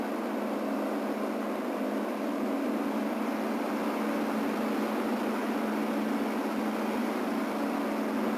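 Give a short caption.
John Deere D170 lawn tractor's V-twin engine running steadily under load, with the mower deck's blades spinning as it cuts grass.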